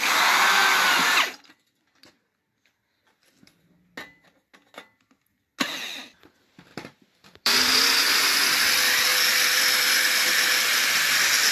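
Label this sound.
drill, angle grinder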